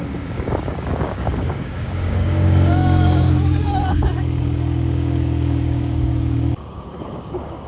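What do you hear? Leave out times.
Small motorcycle engine running while under way, with wind rushing over the phone's microphone.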